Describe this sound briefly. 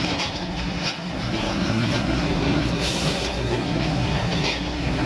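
Heavy diesel engines of an asphalt paver and the dump truck feeding it, running steadily at a constant note.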